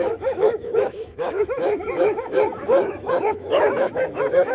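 Many dogs yipping and barking together in a dense, overlapping chorus of short calls that rise and fall, several a second.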